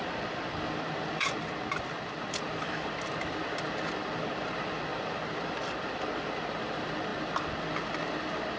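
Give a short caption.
Small metal clinks and taps of nuts, washers and bolts being handled and fitted on a steel drill-stand carriage plate, scattered over a steady background hum.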